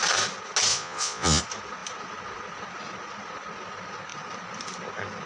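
Green adhesive tape ripped off its roll in a short rasping pull, followed over the next second or so by a few sharp ticks and crackles as the tape is handled. After that only a steady faint whine remains in the background.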